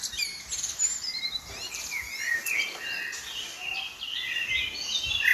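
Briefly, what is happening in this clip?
Small birds chirping and twittering in quick, overlapping calls.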